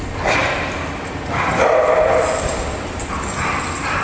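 Dogs barking during rough play, in three outbursts: about half a second in, a longer one around two seconds in, and another near the end.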